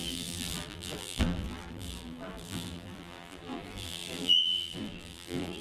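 BMX bike tyres rolling and pivoting on a wooden floor during flatland tricks: a sharp thump about one and a half seconds in as the bike comes down, and a brief high tyre squeal about four and a half seconds in.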